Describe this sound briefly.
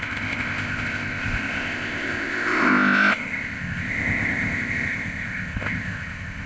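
2009 Kawasaki KX250F single-cylinder four-stroke motocross engine revving up and down as the bike is ridden hard, with the chassis clattering over the bumpy dirt.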